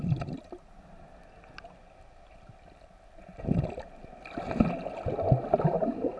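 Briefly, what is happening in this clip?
Underwater sound picked up by a snorkeler's camera.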